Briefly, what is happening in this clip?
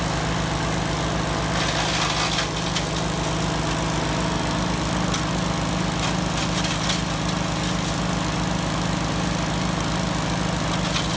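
The 20 hp Kohler engine of a ProMark 6-inch wood chipper running steadily at a constant speed. A few short bursts of metal clatter break in as the chipper's infeed hopper is swung between its positions.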